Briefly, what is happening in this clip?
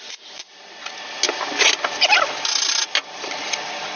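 MIG welder stitch-welding a thin steel patch panel into car bodywork.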